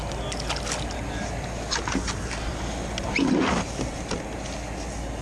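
Water and wind noise around a plastic fishing kayak, with a few light clicks and a short, louder burst of handling noise about three seconds in.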